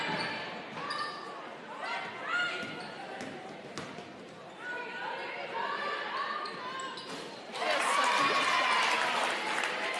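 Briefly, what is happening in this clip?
Gym sounds of a basketball game on a hardwood court: the ball bouncing, short knocks and squeaks from the play, and players' and spectators' voices echoing in the large hall.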